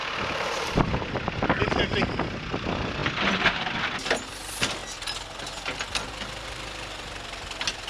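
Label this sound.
backhoe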